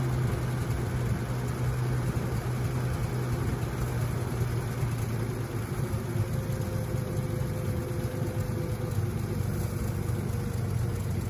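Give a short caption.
1956 Dodge H6 truck's old flathead engine idling steadily on its freshly rebuilt carburetor.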